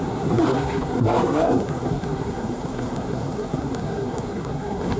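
Steady road and engine noise heard from inside a moving car, with a brief voice-like sound about half a second in.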